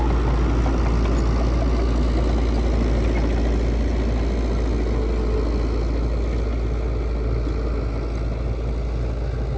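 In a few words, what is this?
diesel engine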